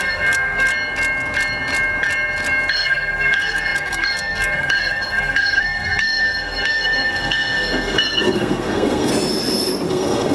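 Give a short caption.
A diesel-hauled passenger train passing on a curve. Steady high-pitched wheel squeal sounds as the locomotive comes round the curve.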